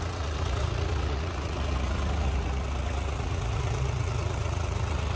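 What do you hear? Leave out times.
Swaraj 735 FE tractor's three-cylinder diesel engine running steadily at low revs while it pulls a trolley loaded with soil.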